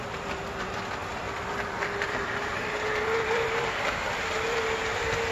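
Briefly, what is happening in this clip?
Brass O-scale model Chicago & North Western E4 Hudson locomotive and its cars running on the track: a motor whine that slowly rises in pitch over the rumble and clatter of metal wheels on the rails.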